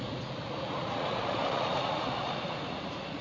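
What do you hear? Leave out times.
Indian Railways diesel freight locomotive approaching with its engine running.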